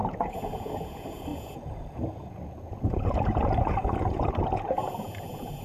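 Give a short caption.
Scuba regulator breathing heard underwater: a short hiss of inhalation through the demand valve.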